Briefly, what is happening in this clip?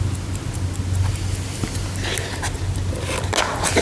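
Fingers handling a wristwatch on its box cushion: rustling and scraping with sharp clicks.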